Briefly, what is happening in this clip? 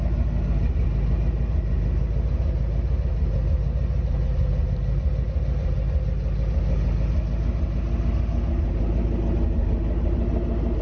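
1969 Ford Bronco's 351 H.O. V8 idling steadily through its Flowmaster dual exhaust.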